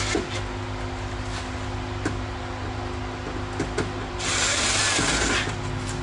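A cordless driver runs briefly on a door bolt at the start, ending with a click. About four and a half seconds in, the plastic vapor-barrier sheet of the truck door crinkles loudly for about a second as it is handled. A steady low hum runs underneath.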